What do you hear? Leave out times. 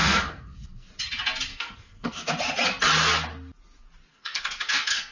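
Sheet-steel stand parts being handled and fitted together: irregular scraping, rubbing and knocking of the metal pieces.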